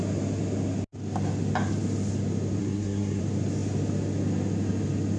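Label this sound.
hum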